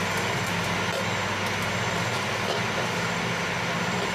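Steady hum of an electric fan running in the room, with a soft click about a second in and another near three seconds in.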